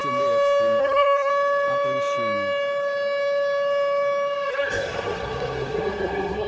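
Civil defense siren sounding one steady, loud tone, then falling in pitch as it winds down from about five seconds in.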